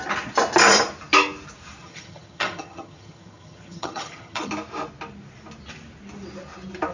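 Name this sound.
tin snips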